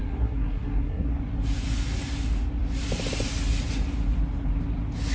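CSX freight train of covered hopper cars rolling through a grade crossing, a steady low rumble heard from inside a waiting car. A hiss comes in about a second in and again near the end.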